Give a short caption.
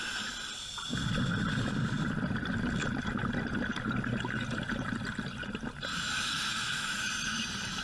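Scuba diver breathing through a regulator underwater.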